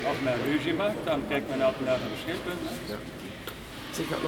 Sint-Baafsplein, Gent, Belgium - gids talk
the explanation of the gids about the graves in the cript of the Sint-Baafsplein cathedral
1 October 2018